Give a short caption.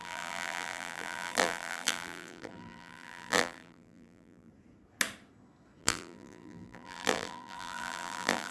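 Small DC gear motors of a homemade RC car running with a steady hum and a high whine, driving the wheels over a hard floor.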